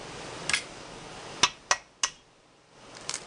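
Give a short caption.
Eggs being cracked open over a stainless steel mixing bowl.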